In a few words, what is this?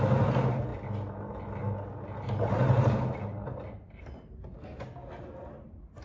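sewing machine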